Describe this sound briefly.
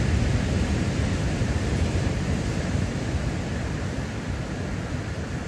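Big surf breaking on a lava-rock shore.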